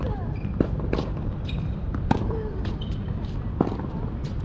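Tennis ball struck by rackets and bouncing on a hard court during a rally, opening with the serve: sharp pops at irregular intervals, the serve the loudest.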